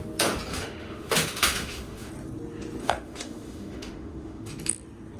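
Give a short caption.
Clicks, rattles and knocks of a lightweight aluminium camera tripod being carried and handled.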